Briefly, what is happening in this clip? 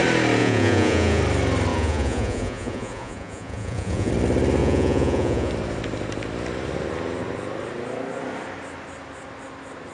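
1994 Subaru WRX STi's turbocharged EJ20 flat-four revving through a Fujitsubo exhaust.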